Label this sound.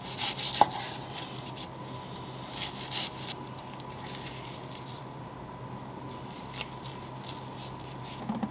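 knife chopping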